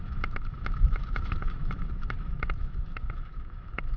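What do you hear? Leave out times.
Downhill mountain bike ridden fast over a dirt trail, heard from a camera mounted on the bike. Wind rumbles on the microphone, a steady high buzz runs throughout, and there are frequent sharp clicks and rattles as the bike runs over rough ground.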